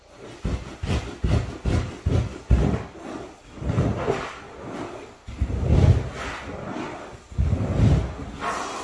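Irregular rubbing and thumping strokes, roughly one a second, each a low thump with a scraping swell.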